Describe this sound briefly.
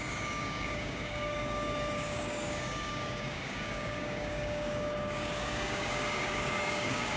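Laser cutting machine's pallet exchange table running, its pallets sliding along the rails: a steady mechanical hum with a constant whine.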